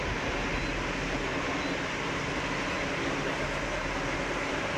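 Steady machinery noise from a belt-conveyor truck loader running, with a low rumble that eases off about one and a half seconds in.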